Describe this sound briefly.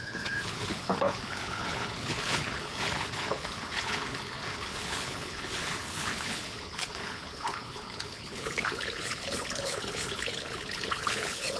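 Water sloshing and splashing in a plastic basin as something is washed by hand.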